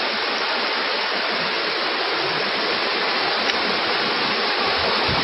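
Mountain stream rushing and splashing over boulders, a steady noise that swells slightly near the end.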